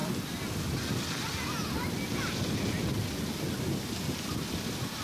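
Wind buffeting the microphone, a steady low rumble, with faint distant voices over it.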